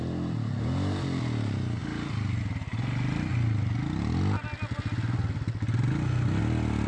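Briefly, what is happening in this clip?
Royal Enfield Himalayan single-cylinder motorcycle engine revving up and down repeatedly while riding off-road, with loose gravel scraping and clattering under the tyres.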